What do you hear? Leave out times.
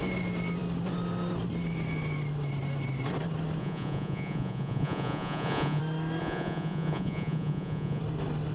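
Ford Fiesta R5 rally car's turbocharged four-cylinder engine heard from inside the cabin, driving hard at speed, its pitch sliding and stepping with the gear changes. Short high beeps repeat over the engine.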